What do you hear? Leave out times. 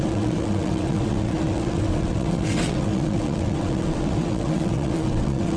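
Steady hum of a kitchen appliance with a constant low tone, holding the same level throughout.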